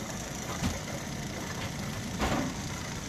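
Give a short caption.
Converted rock tumbler running quietly: a small electric motor turns two rubber barrels on rods through vacuum-cleaner belts and plywood pulleys, with an even mechanical hum and a light repeating clatter.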